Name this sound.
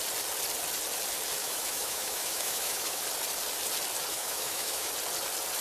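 rain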